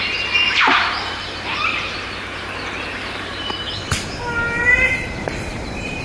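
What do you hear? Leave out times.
Early-morning forest birdsong: many small birds chirping at once, with a few louder brushing or knocking sounds.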